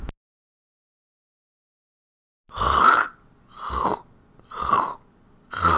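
A man's voice dubbing the sound of eating popcorn: four short mouth-made crunching noises about a second apart, starting a little under two and a half seconds in.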